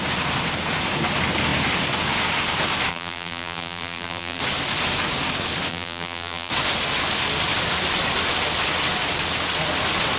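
Heavy rain mixed with hail pouring down onto a flooded road and hail-covered grass: a loud, dense, steady hiss.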